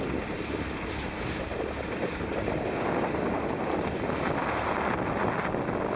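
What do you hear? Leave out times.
Wind buffeting the microphone over the rush and splash of choppy water.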